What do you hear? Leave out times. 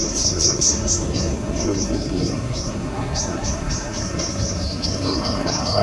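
Small birds chirping in quick runs of high notes throughout.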